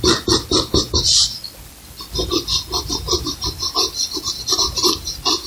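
Graphite pencil scratching on paper in quick short hatching strokes, about four to five a second, with a brief lull about one and a half seconds in before the strokes resume.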